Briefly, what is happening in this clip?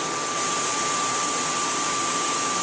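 Electric forge blower running steadily, forcing air into the forge fire: a loud, even rushing with a constant high whine.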